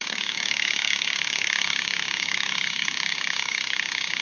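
A road bike's rear freewheel hub ticking in a rapid, even run as the wheel spins free. The ticking starts about a third of half a second in.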